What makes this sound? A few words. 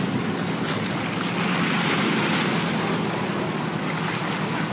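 waves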